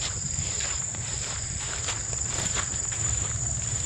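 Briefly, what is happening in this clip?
A steady, high-pitched insect chorus in a grassy field, with the soft, repeated steps of someone walking through tall grass.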